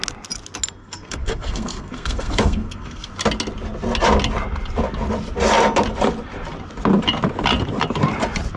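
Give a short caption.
Irregular knocks, clanks and rattles of climbing an aluminium ladder onto a metal roof and handling fibre drop cable and its hardware at a steel service mast, with the worker's breathing close to the microphone.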